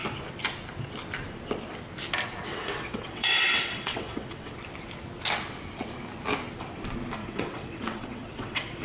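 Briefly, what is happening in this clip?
Metal fork clinking and scraping against a plate in irregular, scattered strikes as scrambled eggs are scooped up and eaten.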